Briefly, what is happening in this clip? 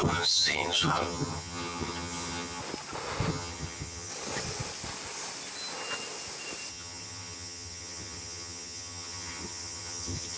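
Rainforest ambience: a steady high-pitched insect drone throughout.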